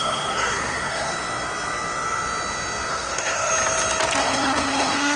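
WEN 6.5-ton electric log splitter running with a steady whine as its hydraulic ram forces a log onto the wedge. About three and a half seconds in, a cluster of sharp cracks and splintering as the log tears apart: the wood is very green and stringy.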